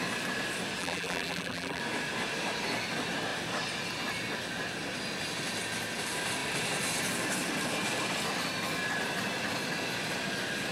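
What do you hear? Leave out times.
Empty CSX coal hopper cars rolling past: a steady rumble and clatter of steel wheels on rail, with thin, steady squealing tones from the wheels.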